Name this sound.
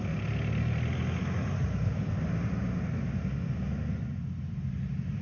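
traffic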